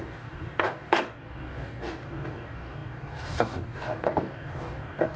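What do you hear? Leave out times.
Kitchen knife slicing an onion on a cutting board.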